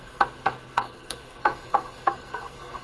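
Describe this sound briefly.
Spoons and stir sticks clinking and scraping against glass measuring cups as hot liquid soft plastic is stirred and flake powder is mixed in: irregular light clicks in clusters, over a low steady hum.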